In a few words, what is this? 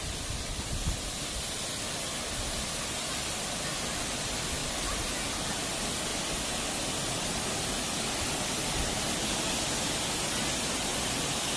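waterfall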